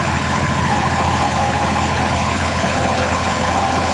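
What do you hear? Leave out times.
Cat C27 V12 diesel engine of a Sennebogen 6140E HD dragline crane running steadily under load, with a wavering whine over the engine drone.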